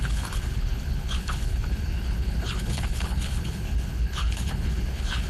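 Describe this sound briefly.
Paper inserts and a booklet being handled and leafed through: scattered light rustles and clicks of paper, over a steady low background rumble.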